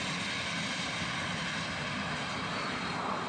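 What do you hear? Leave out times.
Airbus A320 jet engines running as the airliner moves past on the ground close by.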